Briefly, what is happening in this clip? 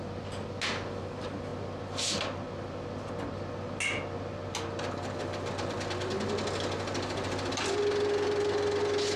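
35 mm cinema film projector being set going.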